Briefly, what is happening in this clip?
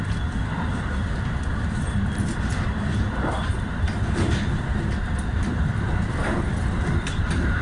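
Electric train running along the line, heard from the front of the cab: a steady low rumble of wheels on rail, with a few scattered clicks and knocks.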